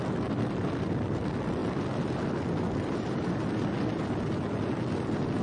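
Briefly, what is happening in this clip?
Kawasaki Ninja 400's parallel-twin engine running at speed, heard from onboard the motorcycle under a steady, heavy rush of wind on the microphone.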